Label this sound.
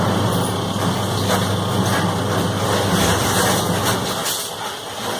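machine hum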